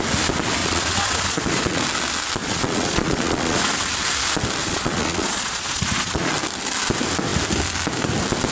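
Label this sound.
fireworks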